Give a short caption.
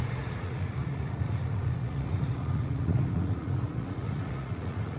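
Bus diesel engine and tyre and road noise at highway speed, heard from inside the cab as a steady low drone.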